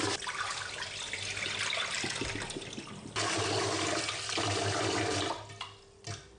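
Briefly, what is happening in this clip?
Water from a kitchen tap splashing into a Midea rice cooker's inner pot as rice is rinsed, the cloudy rinse water poured off into the sink.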